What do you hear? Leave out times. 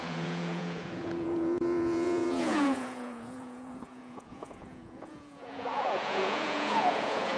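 Race car engines at full throttle on a hill climb, several cars one after another, each climbing in pitch and dropping sharply at each upshift.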